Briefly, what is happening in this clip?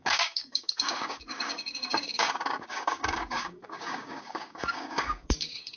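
Small hard objects clicking and clattering: many irregular sharp knocks, with stretches of rubbing and scraping.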